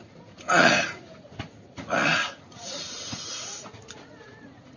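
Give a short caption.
A man's breathy vocal sounds.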